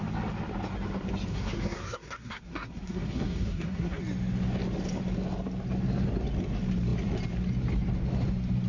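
Nissan Patrol's diesel engine pulling steadily under load on a steep, loose shale slope, with tyres crunching over stones. It eases off briefly about two seconds in, then pulls again a little louder.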